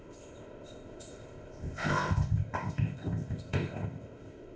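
A stainless steel bowl and forks clattering on a kitchen counter: a run of sharp metallic knocks and clinks starting about two seconds in.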